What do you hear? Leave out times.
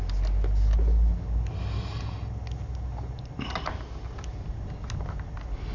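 Small screwdriver clicking and tapping against screws and the plastic underside of a laptop as the screws are taken out: scattered sharp clicks.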